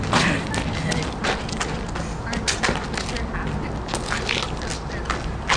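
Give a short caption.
Freeball rally on an asphalt court.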